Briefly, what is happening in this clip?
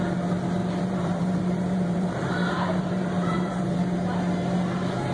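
Steady low hum of the electric air blowers that keep the inflatables inflated, with faint children's voices over it.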